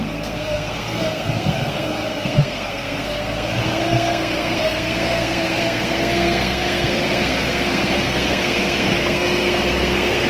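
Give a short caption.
JCB backhoe loader's diesel engine running steadily.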